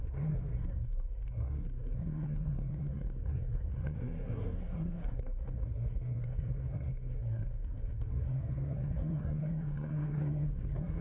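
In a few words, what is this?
ATV engine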